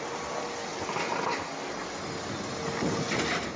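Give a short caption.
A red double-decker city bus driving past, its engine and road noise mixed with street sound and a few sharp clicks.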